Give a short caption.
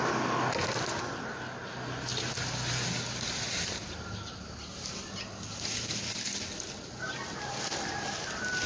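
Chopping at bamboo.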